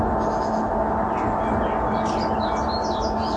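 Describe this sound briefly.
Small birds chirping in short repeated bursts over a steady electric hum from a 120 W submersible pump running in the sugar syrup.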